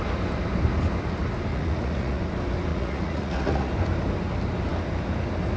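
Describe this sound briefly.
Steady low rumble of a heavy haulage truck's engine and the tyres of its multi-axle low-loader trailer rolling along the road under a heavy load.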